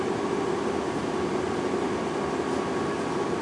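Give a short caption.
Steady hum and drone inside a TTC transit vehicle stopped in traffic.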